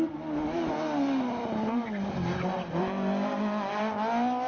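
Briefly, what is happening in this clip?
Hillclimb race cars accelerating hard up a mountain road one after another at full throttle. Their engine notes climb through the revs and drop back at each gear change.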